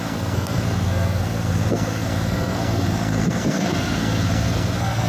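Steady engine drone from a small tracked rice-hauling tractor loaded with rice sacks driving across the paddy, with a combine harvester running close by.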